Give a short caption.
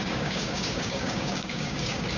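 Flat-belt line-shaft drive of an old steam-powered machine shop running, a steady clatter of rapid clicks.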